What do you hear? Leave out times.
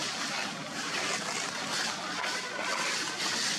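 Dry fallen leaves rustling and crackling under a walking macaque, with scattered sharp crackles.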